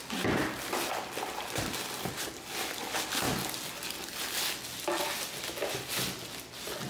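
Plastic packaging bag rustling and crinkling as it is handled and opened, with a few sharp knocks and clicks of the box and the bubble machine inside it, the loudest about half a second in.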